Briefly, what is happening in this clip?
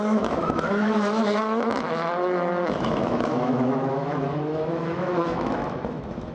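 Ford Fiesta rally car's engine revving hard past, its pitch climbing and dropping several times as it shifts gear, with tyre noise underneath.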